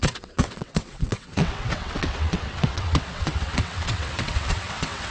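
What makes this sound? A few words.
digging tool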